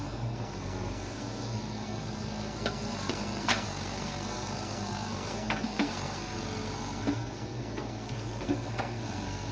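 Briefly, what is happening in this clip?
Diesel engine of a SANY compact crawler excavator running steadily under load while it digs, with scattered sharp knocks and clanks as the bucket works the soil.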